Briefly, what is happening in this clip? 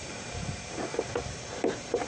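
Hand wire clippers snipping through a refrigerator's wiring.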